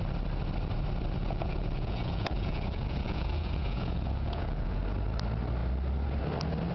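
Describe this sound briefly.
Car engines idling in stopped traffic close around the bicycle, a loud, steady low rumble with scattered faint clicks.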